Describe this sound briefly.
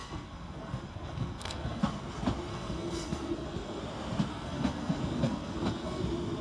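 Class 350 Desiro electric multiple unit running into the platform and slowing, with a low rumble and wheels clicking over rail joints.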